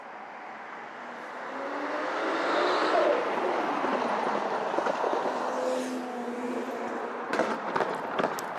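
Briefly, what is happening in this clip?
Twin-turbo RB26 straight-six of a tuned Nissan R34 GT-R accelerating.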